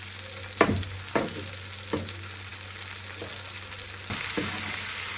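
Red onions, chilies and garlic sizzling steadily in oil in a frying pan, while a kitchen knife knocks about five times on a wooden cutting board as tomatoes are sliced. Near the end the sizzle gets louder as the sliced tomatoes go into the hot pan.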